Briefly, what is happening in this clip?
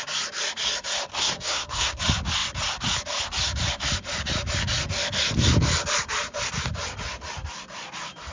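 Wood being hand-sanded with quick, even back-and-forth strokes.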